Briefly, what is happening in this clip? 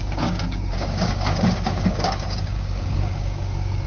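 Diesel engines of a JCB 3DX backhoe loader and a Swaraj 744 FE tractor idling with a steady hum.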